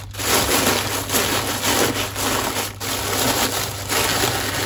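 Tissue paper rustling and crinkling as hands smooth it and tuck it into a cardboard mailer box, the rustle rising and falling unevenly.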